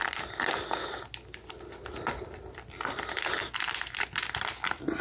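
Small MRE peanut butter pouch kneaded between the hands, its foil packet crinkling in irregular crackles as the separated oil is worked back into the peanut butter.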